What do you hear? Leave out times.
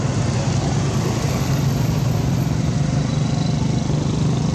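Steady loud rumble of motor-vehicle noise, strongest in the low range.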